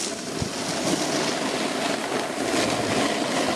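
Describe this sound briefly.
Wind rushing over a moving phone's microphone, mixed with the scrape and hiss of edges carving packed snow on a downhill run, swelling and fading with a few sharp scrapes.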